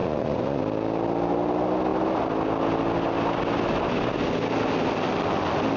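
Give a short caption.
Ducati Monster 1100 EVO's air-cooled V-twin engine under way on track, rising in pitch as it accelerates and dropping back at each upshift.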